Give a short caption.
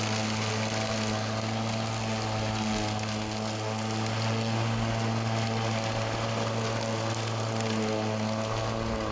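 Electric rotary lawn mower on a homemade remote-control robot mower, its motor and blade running with a steady hum over a hiss while cutting grass.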